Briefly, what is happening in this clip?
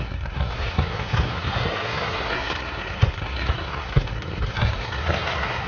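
Fireworks display: a continuous crackling hiss from rising comets and glitter tails, with frequent short thumps from shells firing off.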